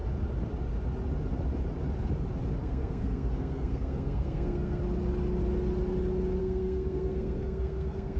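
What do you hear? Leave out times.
Car driving at speed on a racetrack, heard from inside the car: a loud, steady low rumble of engine, tyres and wind.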